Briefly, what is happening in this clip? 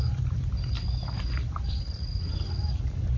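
Outdoor wildlife calls.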